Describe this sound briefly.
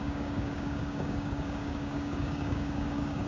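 Tow boat's engine running steadily at speed, a constant drone with a rush of noise underneath.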